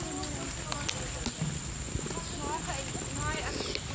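Three sharp knocks, typical of footsteps on a wooden boardwalk, the loudest about a second in, another half a second later and one near the end, over faint voices talking and a steady high-pitched whine.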